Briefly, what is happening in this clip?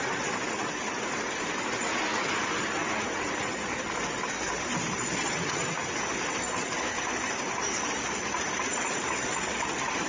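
Automatic piston filling and screw-capping line for detergent bottles running, its conveyor and mechanisms making a steady rapid ticking clatter over a hiss.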